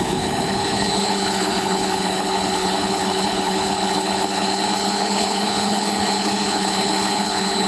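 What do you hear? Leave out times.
TBS Discovery quadcopter's electric motors and propellers whining steadily, the pitch shifting slightly up and down a few times as the throttle changes in flight.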